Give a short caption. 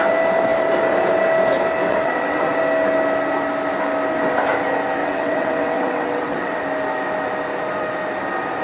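Onboard running sound of a Kintetsu 2430-series electric train at speed: a steady whine of motors and gearing over the rumble of wheels on rail.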